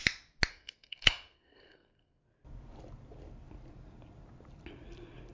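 Aluminium sparkling-water can being opened: several sharp clicks and a short fizzing hiss within the first second and a half, followed by a quiet stretch.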